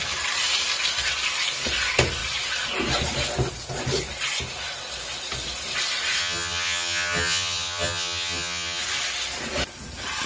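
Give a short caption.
Diced raw chicken breast sizzling in hot oil with fried onions in a small pan, just added and being stirred with a wooden spatula, with small scrapes and clicks throughout.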